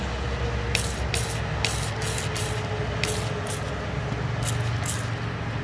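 Wind buffeting the microphone, a steady low rumble. Short, faint hissy ticks recur about every half second over it.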